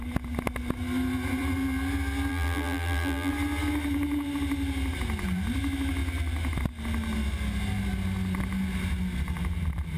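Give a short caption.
Sport motorcycle engine at racing speed, heard from a camera mounted on the bike: the pitch climbs and drops several times as it is revved out and shifted through the gears.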